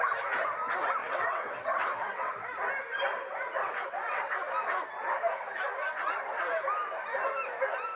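Many sled dogs barking at once in a dense, continuous chorus of overlapping high calls: a harnessed team and the yard around it excited before pulling a cart.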